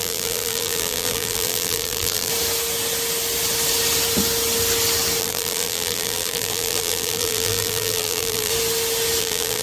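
Shop vacuum running steadily, its hose sucking up dust and grit from the floor: a constant rush of air over one steady motor whine.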